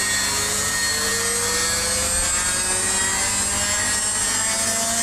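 CNC router spindle running free at high speed as it comes up to about 14,000 RPM, not yet cutting: a steady high whine with fainter tones slowly rising in pitch.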